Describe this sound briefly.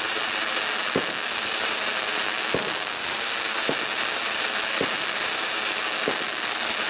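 A 25 mm noise-reduced fireworks battery firing long-burning crackling comets: a dense, continuous crackle and hiss.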